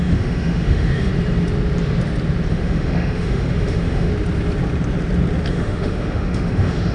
Central Station, The Hague, The Netherlands - Commuters
Recorded at the entrance of The Hague Central station with Soundfield st450 microphone.